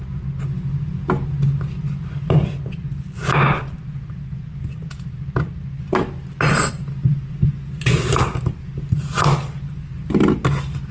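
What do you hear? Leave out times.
Chef's knife cutting apples into wedges on a wooden cutting board.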